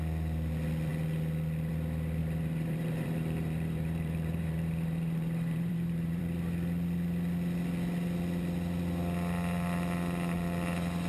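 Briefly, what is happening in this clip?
Van's RV aircraft's piston engine and propeller drone steadily, heard from inside the cockpit through a series of loops.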